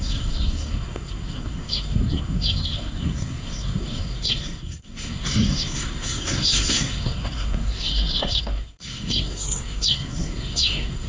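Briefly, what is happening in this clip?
A small bird chirping repeatedly over faint outdoor background noise.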